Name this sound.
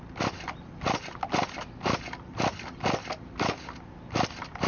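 recoil starter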